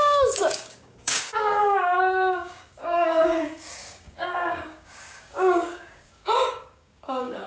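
A boy's voice making a string of drawn-out wordless vocal sounds, each lasting about half a second to a second, with a sharp smack right at the start and another about a second and a half later.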